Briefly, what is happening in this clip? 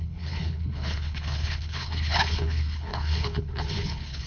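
Paper towel rubbing and rustling against a pool cue's ferrule as it is wiped clean before the tip is glued on, in short scratchy strokes over a low steady hum.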